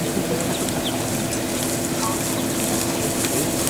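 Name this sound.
footsteps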